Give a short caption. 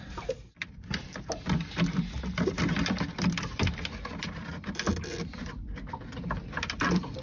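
Gloved hands working at a marine diesel's primary fuel filter and its drain valve: irregular small clicks, taps and rubbing of metal, rubber hose and glove.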